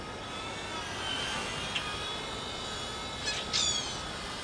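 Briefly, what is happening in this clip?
Hubsan X4 H107D micro quadcopter's motors and propellers whining in flight, the pitch wavering up and down as the throttle changes, with a couple of brief clicks.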